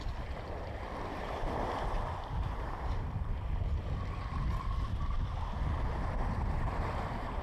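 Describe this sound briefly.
Wind buffeting the microphone over small waves breaking and washing up a shingle beach.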